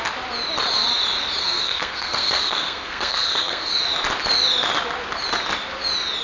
Baidong, Tongxiao Township - Fireworks and firecrackers sound
Matsu Pilgrimage Procession, Crowded crowd, Fireworks and firecrackers sound